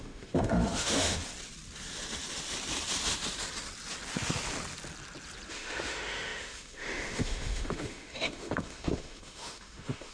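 A thin plastic bag rustling and crinkling for several seconds after a sharp knock about half a second in, then a few scattered knocks of boots stepping on loose riprap rocks near the end.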